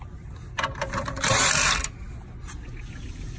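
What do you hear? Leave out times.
Hands working wiring connectors loose on a hybrid inverter.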